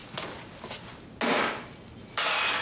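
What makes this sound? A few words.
footsteps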